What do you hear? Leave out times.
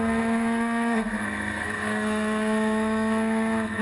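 Honda Civic TCR race car's turbocharged four-cylinder engine heard from inside the cockpit under hard acceleration. Its pitch climbs through each gear and drops back at every upshift.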